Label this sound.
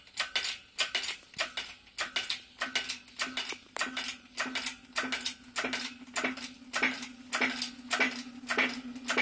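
hammer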